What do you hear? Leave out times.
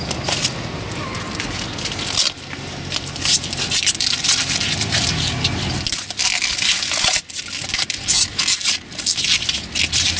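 Protective plastic film being peeled off a stainless steel sill protection plate, crackling and tearing in irregular pulls, with the crinkle of the stripped film being bunched in the hand.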